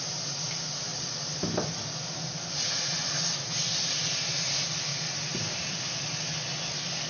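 Beef sizzling steadily in a hot iron pan: an even frying hiss that swells a little midway, over a low steady hum, with one light knock about one and a half seconds in.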